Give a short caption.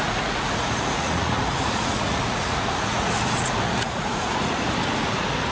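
Steady road traffic noise from a street.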